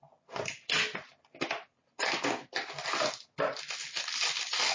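Plastic wrap and cardboard of a trading card box crinkling and crackling in irregular bursts as it is cut open with a blade and pulled apart. The sharpest crackle comes about a second in, with denser crinkling from about two seconds on.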